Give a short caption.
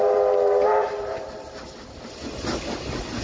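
Steam locomotive running, a steady noise of steam hiss and rail clatter.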